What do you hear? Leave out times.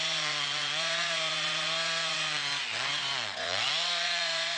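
Chainsaw running at full throttle, cutting into the base of a big poplar trunk.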